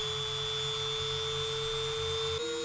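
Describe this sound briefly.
Rotary-tool spindle of a Shapeoko 2 desktop CNC router running with a steady high whine while a 1/16-inch bit carves into plywood.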